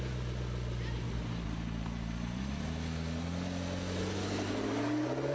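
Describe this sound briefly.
McLaren 12C's 3.8-litre twin-turbo V8 being revved while stationary.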